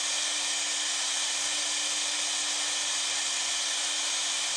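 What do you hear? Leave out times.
Twin spindles of a double-spindle CNC router running at speed while their V-bits engrave into a wooden board. The sound is a steady high whine with cutting noise and a constant lower hum.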